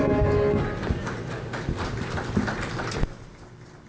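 A grand piano's final chord fades out, then a few faint, irregular footsteps and knocks that stop abruptly about three seconds in.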